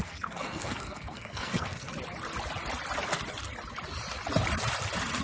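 Swimming-pool water splashing and sloshing as several children wade through it.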